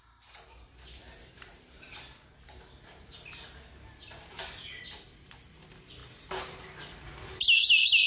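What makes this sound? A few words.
myna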